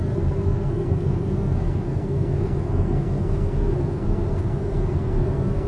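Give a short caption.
Tyre and road noise inside the cabin of a Tesla electric car driving at about 20 to 25 mph: a steady low rumble with no engine note.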